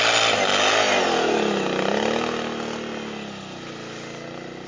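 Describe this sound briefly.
Can-Am Outlander ATV engine revving up and down under load as the tracked quad ploughs up through deep snow.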